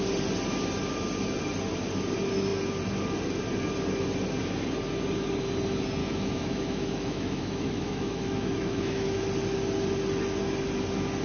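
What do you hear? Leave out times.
Automatic edge banding machine running: a steady motor hum under a broad high hiss from its working units.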